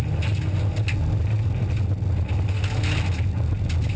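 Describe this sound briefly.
Rally car engine running hard, loud and steady, heard from inside the cabin, with gravel crackling and pinging against the car as it speeds along a loose dirt stage.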